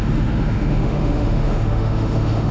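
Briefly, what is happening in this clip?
Combine harvester running with a steady low rumble.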